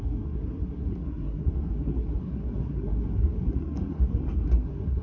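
Jet airliner taxiing, heard inside the passenger cabin: a steady low rumble with a few faint clicks about four seconds in.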